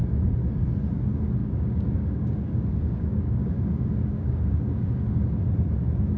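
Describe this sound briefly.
Car driving at road speed on a highway: a steady low rumble of engine and tyres on the road, heard from inside the cabin.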